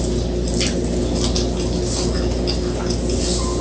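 Chewing and wet mouth sounds of a person eating fried frog and rice: soft clicks and squishes every so often, over a steady low hum.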